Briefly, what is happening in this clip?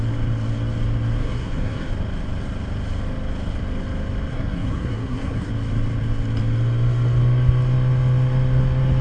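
Small inflatable speedboat's outboard motor running at speed over wind and water noise.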